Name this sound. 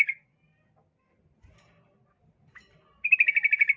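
bulbul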